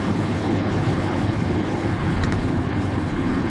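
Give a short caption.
Steady road and wind noise of a car travelling at highway speed: a constant low rumble that does not change.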